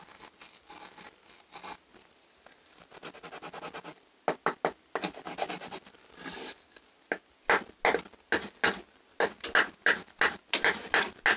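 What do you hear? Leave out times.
A fixed-blade knife scraping and shaving along a wooden stick in light strokes.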